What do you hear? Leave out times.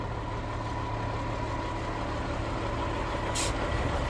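Caterpillar 16G motor grader's six-cylinder diesel engine idling steadily with a deep, even hum. Two short, sharp hisses cut through.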